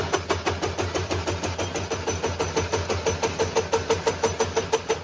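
Rotating cutter head milling the end of a steel hydraulic-breaker chisel: the tool bit strikes the steel once each turn in a fast, even knocking over the steady hum of the machine's motor.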